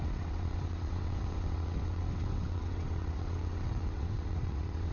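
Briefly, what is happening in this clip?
Small 49 cc four-stroke engine of a motorized bicycle running steadily under way at about 20 mph, during its break-in. A heavy, steady low rumble runs under it throughout.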